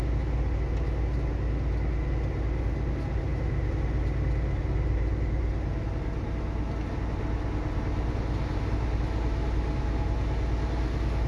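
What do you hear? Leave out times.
Semi-truck diesel engine and road noise heard from inside the cab while driving: a steady low rumble with faint engine tones above it.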